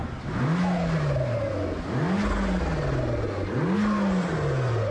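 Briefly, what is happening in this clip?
Mercedes-AMG GT Black Series twin-turbo V8 running on a chassis dyno: held at a steady speed with the rollers turning.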